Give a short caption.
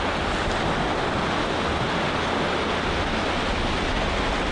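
Steady wash of surf breaking on a sandy beach, with wind buffeting the microphone in gusts.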